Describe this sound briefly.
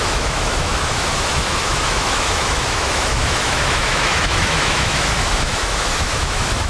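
Sea waves breaking in steady surf and washing up the beach, the hiss of foam swelling and easing as the waves come in. Wind buffets the microphone with a constant low rumble.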